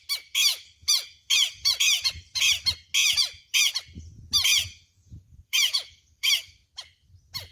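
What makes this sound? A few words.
southern lapwing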